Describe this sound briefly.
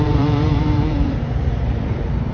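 Motocross dirt bike engines running at racing revs.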